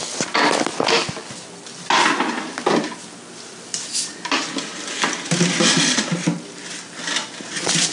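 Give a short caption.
Folding wooden frames being handled and set down on a tile floor.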